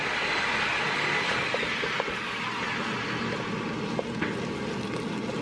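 Diced ham and melting cream cheese sizzling in a frying pan, a steady hiss, while a wooden spoon stirs and scrapes through them with a few light taps.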